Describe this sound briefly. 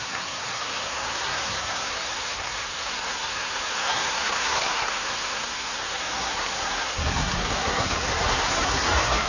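Heavy rain falling steadily, a continuous hiss of drops.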